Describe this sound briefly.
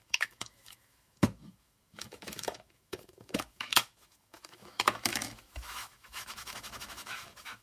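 A plastic craft stencil being cleaned with water: scattered clicks, taps and plastic crinkling as a spray bottle, a plastic tub and a cloth are handled.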